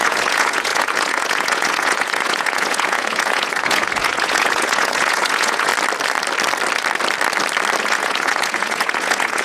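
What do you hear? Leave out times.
Theatre audience applauding at the curtain call. Many hands clap at once, breaking out suddenly and going on evenly.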